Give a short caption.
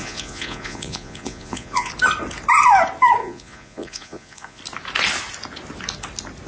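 Puppy feeding from a syringe: faint wet smacking and chewing clicks as it sucks at the tip.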